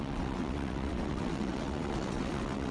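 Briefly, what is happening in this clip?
2008 Kawasaki R160B subway train with Alstom propulsion pulling into an underground station.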